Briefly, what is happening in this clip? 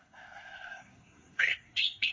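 Red-whiskered bulbul singing.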